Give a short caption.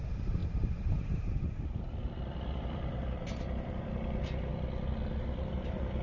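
Motor boat engine running steadily with a low drone, under the wash of water and air noise, as the boat cruises along.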